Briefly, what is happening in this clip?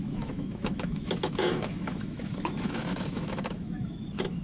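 Fishing rod and tackle being handled: scattered light clicks, knocks and brief rustles over a steady low hum.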